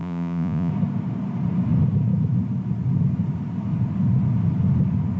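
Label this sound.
rumble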